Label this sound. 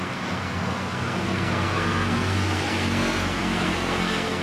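vehicle engine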